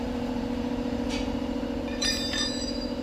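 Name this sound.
impact wrench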